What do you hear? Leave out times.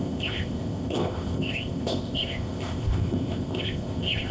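A pet cage bird chirping over and over in short high notes. A few sharp knocks break in.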